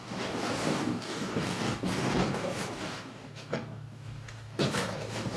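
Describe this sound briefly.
Large cardboard shipping box being opened by hand.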